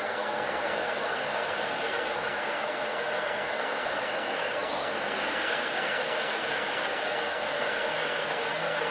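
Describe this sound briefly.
Electric heat gun blowing hot air steadily onto a car alternator's front housing and pulley.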